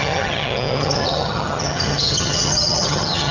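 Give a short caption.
Basketball bouncing on a hardwood court in a large indoor hall, with players' voices calling out. Short high squeaks come throughout, from shoes on the floor.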